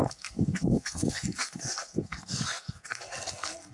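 A goat jumping and scuffling about on grass right by the microphone: a string of short, irregular rustles and knocks.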